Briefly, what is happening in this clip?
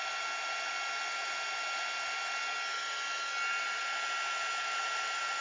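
A small craft heat gun, one that only gets to about 350 degrees, running steadily: a continuous fan hiss with a steady high whine. It is blowing hot air on silver-plated rhinestone settings to melt low-temperature solder.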